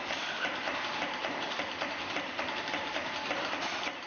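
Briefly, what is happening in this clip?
Laub/Hunt inline filling machine running, with eight fill heads over a conveyor of cartons.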